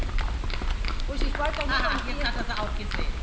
three horse riders passing by on a path in the woods
soundmap nrw - social ambiences and topographic field recordings
Windeck, Germany